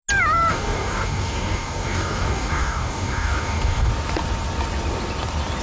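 A loud, wavering, meow-like animal call, followed by a run of fainter arched call notes roughly every half second, with one sharp tap about four seconds in, over a steady low rumble.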